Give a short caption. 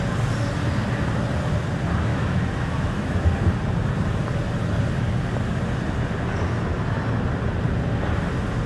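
Steady low rumble of city street traffic.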